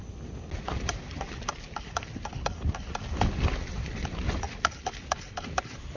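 Wind rumbling on the microphone, with a quick, irregular run of sharp clicks and knocks, about three a second.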